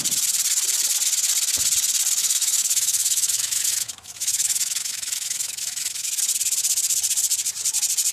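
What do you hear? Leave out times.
Sandpaper rubbed by hand back and forth over the rusty steel tubes of an office chair's five-star base, taking off the rust. It makes a steady scratchy hiss, broken by a few brief pauses.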